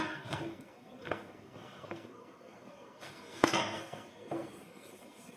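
Aluminium pressure cooker lid being fitted and closed on the pot: a handful of sharp metal clinks and knocks, the loudest about three and a half seconds in as the lid is turned and its handle locked shut over the pot's handle.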